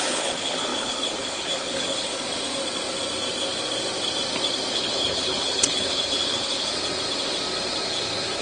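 Two-post car lift lowering: the hydraulic release valve is held open and fluid bleeds off the rams with a steady hiss as the pickup comes down. A single faint click about six seconds in.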